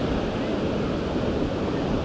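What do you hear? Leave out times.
Ocean surf washing onto a beach, a steady rushing noise, with wind buffeting the microphone and adding a low rumble.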